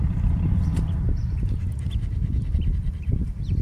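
A dog panting close by, over a steady low rumble.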